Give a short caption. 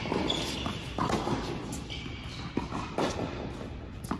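A tennis rally on an indoor hard court: sharp pops of racket strings striking the ball and the ball bouncing, with footsteps and brief shoe squeaks between the shots.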